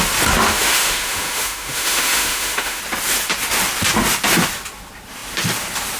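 Cardboard and bubble wrap rustling and scraping as a chair is pulled out of its box, with sharp knocks about half a second in and twice just after four seconds, then quieter handling.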